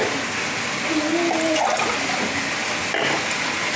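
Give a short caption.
Chicken pieces in paprik sauce sizzling and simmering in a wok on a gas burner, a steady hiss. Three sharp knocks break it.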